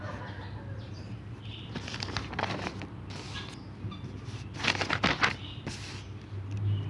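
Notebook paper rustling and crinkling as the pages are handled, in a few short bursts, the loudest a little past the middle.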